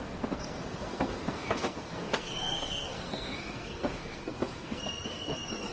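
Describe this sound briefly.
New York City Subway trains running over the tracks and switches: a loud steady rumble of steel wheels on rail with clicking over the joints.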